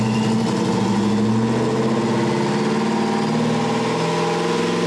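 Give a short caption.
Supercharged 5.3-litre V8 of a Chevrolet Silverado with Stainless Works headers and exhaust, running hard on a chassis dyno.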